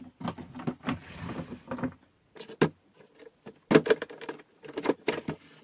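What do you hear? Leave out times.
Hard plastic basket being handled: the handle and hinged lid knock and clack against the body in quick runs of clicks and thuds as it is lifted, turned and set down.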